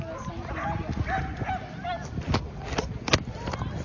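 A dog barking amid people's voices in the background, with a few short sharp sounds in the second half.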